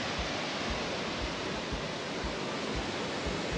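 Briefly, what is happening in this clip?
Waterfall swollen by heavy rain, a steady, loud rush of falling water.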